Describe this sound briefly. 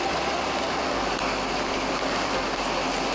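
Steady hissing of a pot of coconut milk simmering on an induction cooker, with a couple of faint clicks of the ladle against the pot.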